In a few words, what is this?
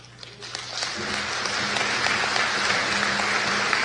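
applause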